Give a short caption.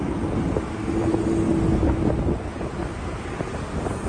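Wind buffeting the microphone of a moving motorbike, over road and engine rumble from the motorbike and surrounding traffic.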